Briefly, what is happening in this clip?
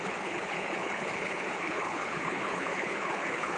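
Small stream cascading over rocks: a steady rush of running water.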